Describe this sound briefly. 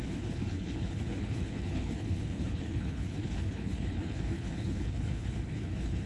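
Steady, low cabin noise of a jet airliner in flight: engines and rushing air, unchanging throughout.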